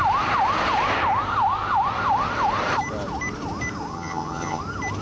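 Ambulance siren on a fast yelp, its pitch sweeping up and down about three times a second. About two and a half seconds in it becomes quieter and a short high beep starts repeating alongside it.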